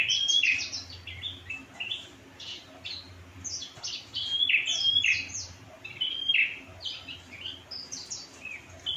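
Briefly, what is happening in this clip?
Caged red-headed prenjak calling over and over.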